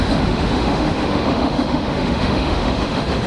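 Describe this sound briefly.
Freight train cars rolling past close by.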